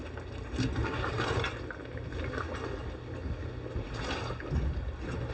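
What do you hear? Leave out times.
A silicone spatula stirring chunks of turnip and meat in an aluminium pressure cooker pot, with irregular scrapes and light knocks against the pot, over a steady low hum.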